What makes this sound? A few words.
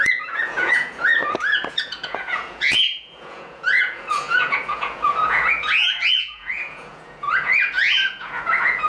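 cockatiel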